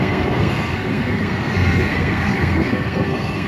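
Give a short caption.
A Canadian National double-stack intermodal train's well cars rolling past: a steady rumble of steel wheels on the rails.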